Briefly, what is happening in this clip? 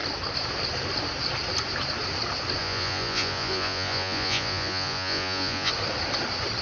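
Steady outdoor ambience: a constant high-pitched insect drone over an even hiss, with scattered faint clicks.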